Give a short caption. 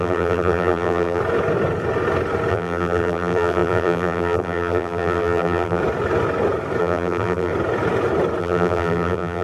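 Boat engine running steadily at an even, unchanging pitch, with the wash of water under it.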